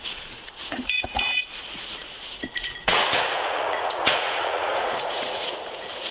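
Two shotgun shots a little over a second apart, each followed by a long echo through the woods. Before them, a dog's beeper collar gives two short runs of high beeps, the signal that the dog is on point.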